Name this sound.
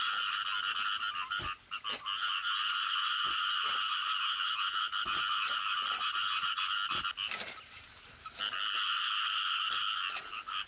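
frog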